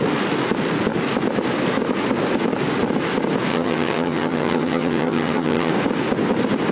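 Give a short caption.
Fireworks display.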